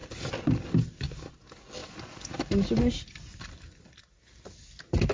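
Rustling and handling noises with a couple of sharp knocks about half a second in, among snatches of quiet, mumbled speech inside a car.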